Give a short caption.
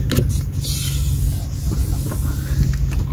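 Light clicks and taps of a screw and a plastic trim panel being handled as the screw is fitted into the panel, over a low rumble of wind on the microphone.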